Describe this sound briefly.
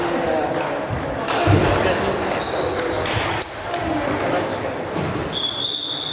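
Table tennis balls clicking off bats and tables at several tables, with background chatter.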